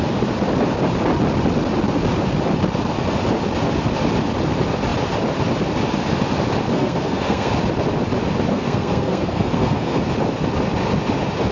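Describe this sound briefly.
A train hauled by a Class 37 diesel locomotive, heard from an open carriage window: a steady rush and rumble of the running train, with wind buffeting the microphone.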